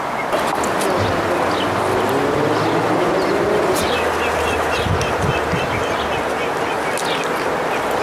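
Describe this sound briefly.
Outdoor garden ambience.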